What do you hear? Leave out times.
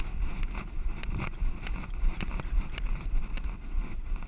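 Wind rumbling on a GoPro's microphone as the German shorthaired pointer carrying it moves through dry grass, with a steady swishing hiss and irregular clicks and knocks as the camera is jostled.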